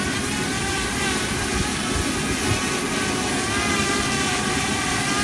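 Parrot Bebop quadcopter hovering, its four propellers and motors giving a steady whine that wavers slightly in pitch, with wind rumbling on the microphone.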